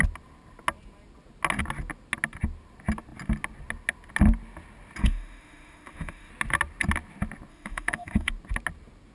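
Irregular knocks, clicks and scrapes of handling noise on a handheld camera and its mount, loudest in a single sharp knock about four and a half seconds in.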